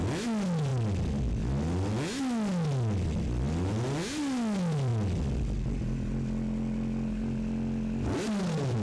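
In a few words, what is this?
motorcycle exhaust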